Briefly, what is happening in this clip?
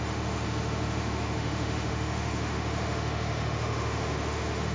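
Steady drone of heavy hydraulic machinery running as a grapple arm swings a scrap car shell into a car baler's chamber.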